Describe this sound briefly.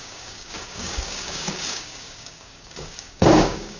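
Bubble wrap and plastic packaging rustling and crinkling as a wrapped boom tripod is pulled from its box.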